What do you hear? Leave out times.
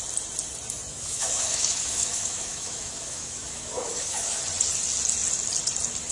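Onion and gram-flour pakoda batter deep-frying in hot oil in a kadai.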